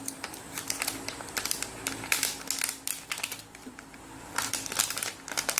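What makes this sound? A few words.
plastic bag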